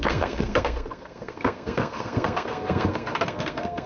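Hands working open a cardboard Pokémon card collection box: irregular clicks, taps and rustles of packaging being handled.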